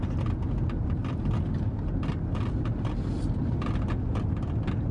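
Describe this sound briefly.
Steady low road and engine rumble inside a moving car's cabin.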